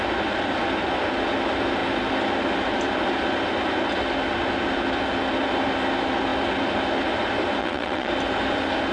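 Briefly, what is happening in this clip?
Steady mechanical hum of running refrigeration equipment.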